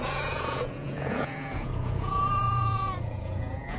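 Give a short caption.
Several animals calling over a steady low rumble.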